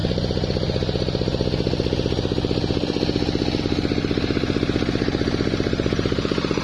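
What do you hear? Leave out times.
Single-cylinder diesel engine running steadily, driving a rice threshing machine, with a rapid, even pulse from the engine firing.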